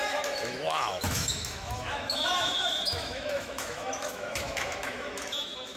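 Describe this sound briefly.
Volleyball being struck during a rally: several sharp hits of the ball echo in a large gym. Players' voices and high squeaks, typical of shoes on the hardwood floor, run between the hits.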